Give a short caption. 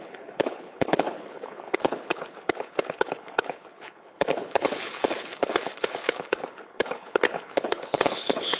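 Pyroland 'Proud and Loud' 36-shot, 25 mm firework cake firing: a rapid series of launches and bursts.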